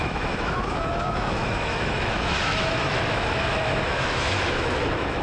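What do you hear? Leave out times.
Gravity Group Timberliner train on a CCI wooden roller coaster running fast along its wooden track, a steady loud rumble and clatter of wheels with wind rushing over the microphone. Short riders' shouts rise over it now and then.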